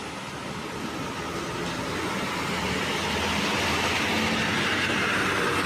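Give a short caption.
Intercity coach bus driving slowly past close by.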